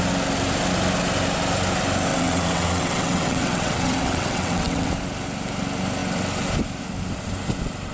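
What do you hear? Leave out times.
MTD ride-on lawn tractor's engine running at a steady speed as the tractor drives over the lawn.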